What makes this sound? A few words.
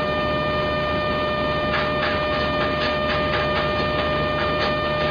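electrical hum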